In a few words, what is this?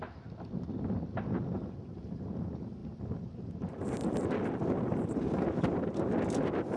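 wind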